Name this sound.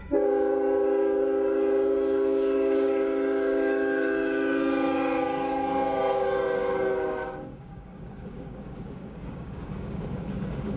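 freight train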